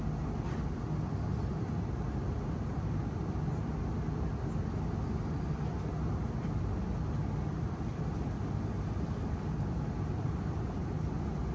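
Steady cabin drone of an Airbus A330 airliner in cruise, heard from inside the passenger cabin: a deep, even rumble that does not change.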